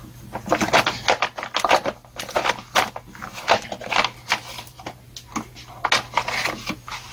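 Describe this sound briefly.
Hard plastic clicks, taps and rattles as a chainsaw's top engine cover is unfastened and lifted off by hand.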